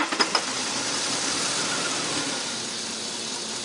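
1997 Ford Explorer's 4.0-litre single-overhead-cam V6 idling steadily with the hood open. The engine has a rough-idle random misfire caused by an EGR valve stuck open with carbon.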